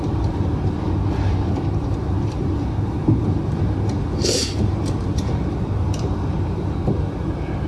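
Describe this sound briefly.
Steady low background hum, with scattered sharp clicks and light rattles of plastic and metal as hands work at the bulb socket of a removed HID headlight housing.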